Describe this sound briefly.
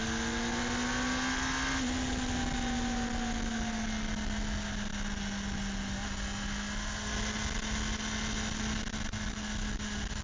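Yamaha R1 (RN12) 998 cc inline-four engine accelerating hard through the gears, each upshift dropping the revs before the next rising run.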